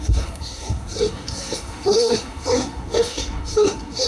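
A tabby kitten licking its paw while washing its face, wet licks repeating about two to three times a second. Between about two and four seconds in, a dog whimpers in short high whines, and there is a single soft bump about half a second in.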